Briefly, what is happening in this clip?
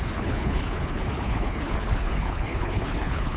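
Waterfall: a steady, unchanging rush of falling water with a deep rumble underneath.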